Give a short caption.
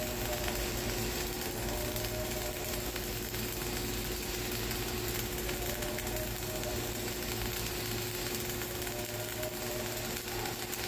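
Flux-cored arc welding on a vertical butt joint.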